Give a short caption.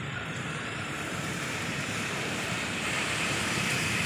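Distant motor vehicle on a road.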